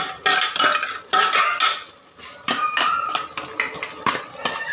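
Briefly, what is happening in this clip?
A steel spoon clinking and scraping against a steel mixer-grinder jar and the steel pressure cooker as a wet green paste is knocked out and stirred in.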